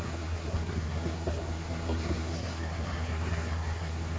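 Open-sided tour vehicle driving along with a steady low engine rumble and the rattle of its ride.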